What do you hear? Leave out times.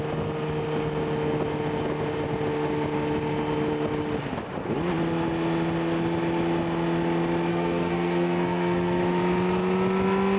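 Suzuki GSR 600's inline-four engine, restricted to 25 kW, running under load while riding. The engine note holds and climbs with the revs, with three brief breaks in pitch and loudness at gear changes.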